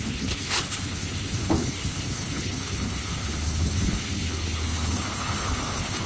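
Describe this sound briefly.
Steady low engine-like rumble.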